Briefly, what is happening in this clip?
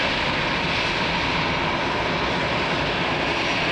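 Jet airliner's engines running loud and steady on landing, with a faint high whine over the noise.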